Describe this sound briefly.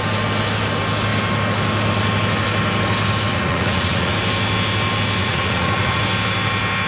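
John Deere combine harvester running while harvesting: a steady drone of engine and threshing machinery with a constant low hum.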